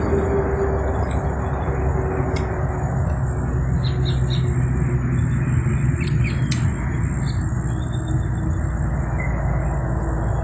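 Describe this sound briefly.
Birds chirping in short scattered calls over a steady low background noise.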